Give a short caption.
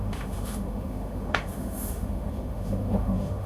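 Sheet face mask pouch being torn open and handled: faint scattered crinkles, rips and clicks of the packaging.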